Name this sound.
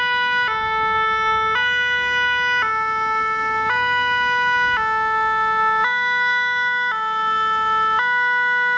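siren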